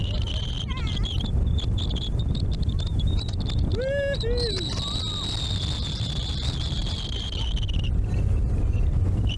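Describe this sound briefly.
Motorboat running fast across choppy water: a heavy, steady rush of wind buffeting the microphone over the engine and hull noise.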